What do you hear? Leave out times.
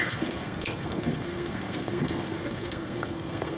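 Eating by hand: fingers squishing rice and curry on a banana leaf, chewing and lip smacks, with scattered small clicks and the light clink of bangles.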